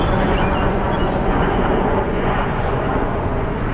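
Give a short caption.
Steady outdoor background rumble, like distant traffic, with small birds chirping faintly now and then.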